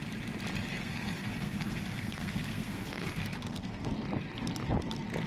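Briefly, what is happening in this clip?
Wind rushing over a bike-mounted camera's microphone as a road bike on Zipp 404 carbon wheels and 23 mm Continental tyres rolls fast over asphalt, with frequent small rattles and knocks from the bike over the road surface.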